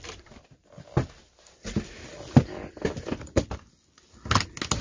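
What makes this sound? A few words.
door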